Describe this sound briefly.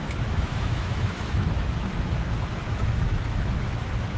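Heavy rain falling steadily on flooded ground and standing water.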